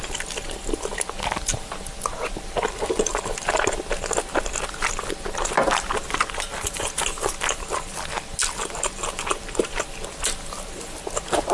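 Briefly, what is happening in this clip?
A person chewing and biting mouthfuls of seafood rosé pasta made with glass noodles, close to the microphone.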